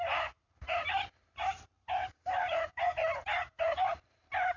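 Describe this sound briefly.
A pack of rabbit hounds baying and yelping in an overlapping chorus while running a rabbit's trail.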